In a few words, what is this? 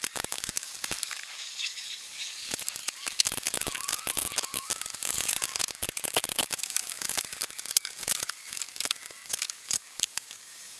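air compressor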